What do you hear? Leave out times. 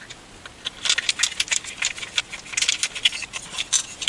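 Small clicks, taps and rattles of a revolver's grip being taken off and new wooden grips fitted by hand.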